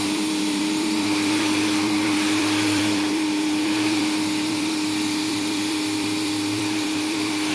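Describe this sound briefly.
Pressure washer running steadily, its wand spraying water against house siding with a constant hiss over the pump's steady hum.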